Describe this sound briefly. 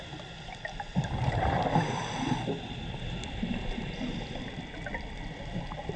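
Scuba diver breathing underwater through a regulator.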